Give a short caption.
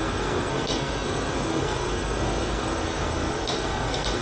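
Scattered single clicks from a computer mouse and keyboard.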